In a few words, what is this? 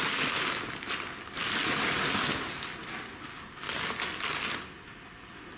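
plastic bag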